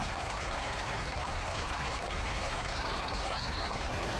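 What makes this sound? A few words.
stream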